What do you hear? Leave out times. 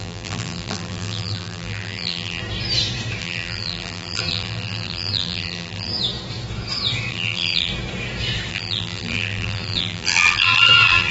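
Newly hatched Chinese painted quail (king quail) chicks peeping faintly under the brooding hen.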